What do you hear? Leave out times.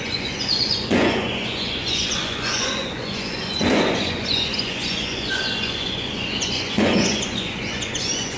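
Canaries chirping and twittering throughout.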